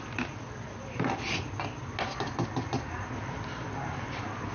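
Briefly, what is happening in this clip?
Plastic spoons knocking and clicking against a plastic tub and the tabletop while slime is stirred: scattered light taps.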